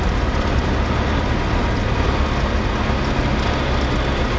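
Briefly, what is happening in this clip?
Cessna 172R's four-cylinder Lycoming engine and propeller droning steadily, heard from inside the cabin, through the final approach and landing.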